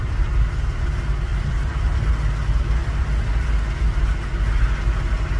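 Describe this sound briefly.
Car driving on a winding road, heard from inside the cabin.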